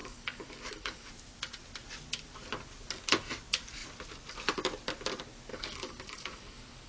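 Irregular plastic clicks and taps from a plastic toy track with a robotic hamster toy inside as cats paw at it. The clicks stop about six and a half seconds in, leaving a steady low hum.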